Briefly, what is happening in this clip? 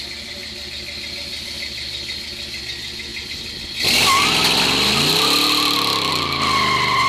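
1963 Chevrolet Impala Super Sport engine running and slowly getting louder as the car pulls away.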